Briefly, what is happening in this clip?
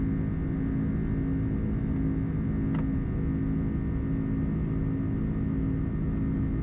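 Jet airliner cabin noise during the climb after take-off: the turbofan engines and airflow making a loud, steady rumble with a constant hum.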